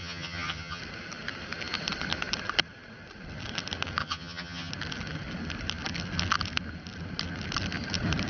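Heavy typhoon rain and wind noise on a camera mounted on a motorcycle riding along a wet road, over a low rumble. Raindrops strike the camera as many sharp ticks, with one hard knock about two and a half seconds in.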